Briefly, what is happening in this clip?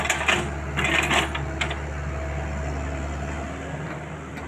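Compact excavator's diesel engine running steadily while the machine digs.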